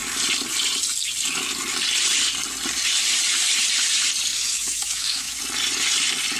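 Kitchen tap water running into a glass bowl of lentils as they are rinsed and stirred by hand: a steady splashing hiss that swells and eases a little.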